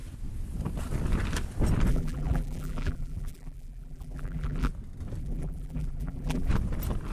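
Wind buffeting the tent in gusts with a low rumble, mixed with scattered small clicks and knocks from a cooking pot and mug being handled; the sharpest knock comes about six and a half seconds in.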